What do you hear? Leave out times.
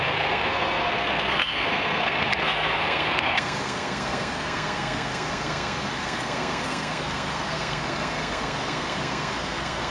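Steady drone of idling diesel engines from fire and rescue trucks.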